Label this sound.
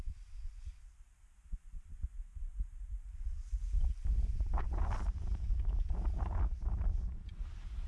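wind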